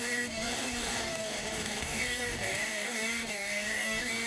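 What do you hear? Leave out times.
TM two-stroke racing kart engine at full race pace, heard onboard, its pitch climbing along the straights and dropping as the kart slows for the corners, again and again.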